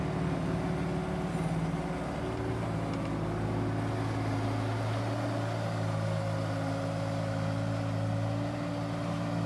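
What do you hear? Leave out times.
2005 Case 435 skid steer's 3.4 L three-cylinder turbo diesel running steadily while the machine is driven and turned.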